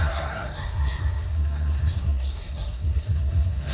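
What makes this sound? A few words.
rooster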